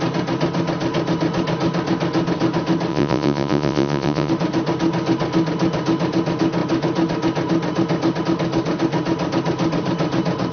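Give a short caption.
CNY E900 computerized embroidery machine running a test embroidery.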